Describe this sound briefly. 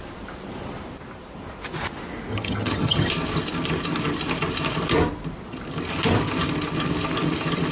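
Facit C1-13 mechanical pinwheel calculator worked by hand at its levers and crank: sharp mechanical clacks throughout.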